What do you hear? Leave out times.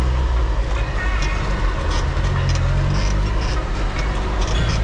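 A 4x4's engine runs steadily at low revs over a rutted dirt track, with scattered knocks and rattles from the body and suspension over the bumps.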